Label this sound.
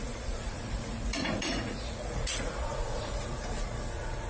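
cooking pan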